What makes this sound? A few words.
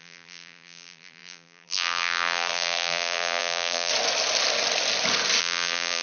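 frying eggs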